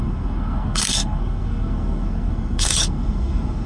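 A camera shutter clicks twice, about two seconds apart, over a steady low rumble.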